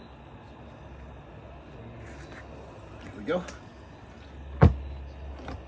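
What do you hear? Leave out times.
Scattered clicks and knocks of hard plastic as a fog machine is lifted out of a plastic tool-box housing and a mist unit is set in, over a steady low hum and faint steady insect chirping.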